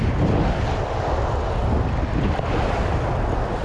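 Strong wind buffeting the microphone over the steady wash of surf breaking on the beach.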